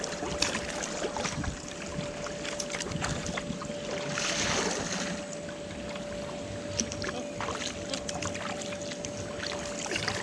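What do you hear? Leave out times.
Water lapping and splashing against a moving kayak's hull.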